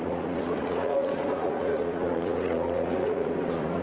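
A man speaking into a microphone over a stadium public-address system, the words indistinct under a steady background of noise.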